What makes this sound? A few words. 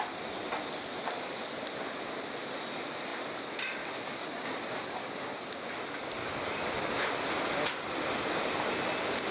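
river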